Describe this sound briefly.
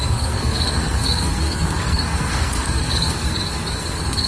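An insect chirping: a thin, high pulse repeating at an even pace, over a steady low rumble.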